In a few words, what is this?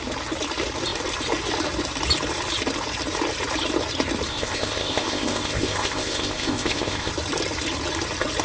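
finch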